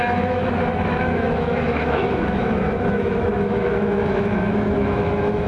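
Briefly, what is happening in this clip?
A pack of mini sprint race cars running together on a dirt oval: a steady engine drone with a held high note that drifts only slightly, with no sharp revving.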